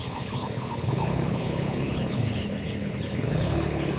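Motorcycle engine running at low revs with road and traffic noise.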